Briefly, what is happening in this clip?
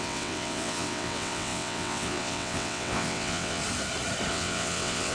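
Baldwin-built USATC S160 2-8-0 steam locomotive running slowly past with its train. Steam hiss and uneven exhaust beats grow louder as it draws near.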